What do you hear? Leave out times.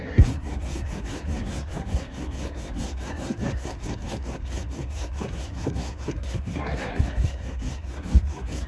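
Hand saw cutting through wood in a steady run of rapid strokes, with a few louder knocks.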